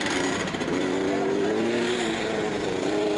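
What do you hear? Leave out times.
A small motorcycle or scooter engine running.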